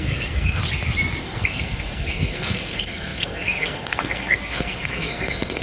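Small birds chirping in short bursts over the low rumble of wind buffeting the microphone, with a few sharp clicks in the last couple of seconds.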